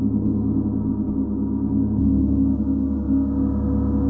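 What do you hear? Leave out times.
A 32-inch Paiste Symphonic gong ringing in a continuous, sustained wash. It is struck softly again several times, each stroke swelling the deep hum.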